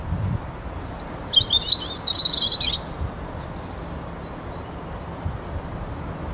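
European robin singing a short run of high, warbling phrases from about a half to two and a half seconds in, over a steady background hiss.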